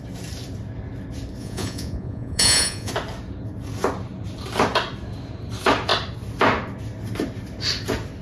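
Scattered knocks and clinks of kitchen utensils and dishes, about ten irregular strikes, with a longer clatter about two and a half seconds in.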